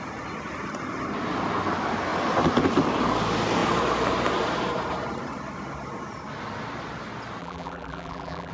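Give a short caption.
A Class 150 Sprinter diesel multiple unit passing along the track, its diesel engines running with wheel and rail noise. The sound swells as the train passes closest.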